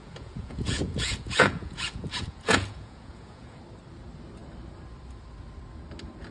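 Cordless drill driving screws into the storm door's frame in short trigger bursts: a run of quick bursts about half a second in, the loudest two about a second apart, then another run near the end.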